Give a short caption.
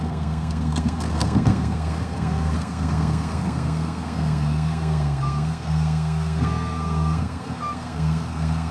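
Bobcat T180 compact track loader working: its diesel engine runs steadily, rising and falling with load, while its backup alarm sounds in several runs of evenly spaced beeps.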